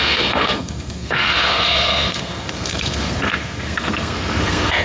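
Rustling of bedclothes and clothing, with scattered soft clicks and taps.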